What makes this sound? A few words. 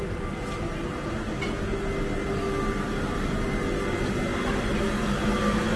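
machinery hum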